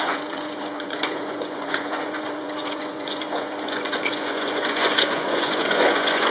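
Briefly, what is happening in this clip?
Fleischmann model train running slowly on metal track, its wheels clicking and rattling over the rail joints over a steady electric hum.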